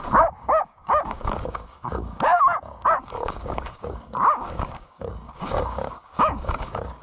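German hunting terrier (Jagdterrier) barking: a run of short, sharp barks at uneven intervals, some coming in quick pairs, with rustling between them.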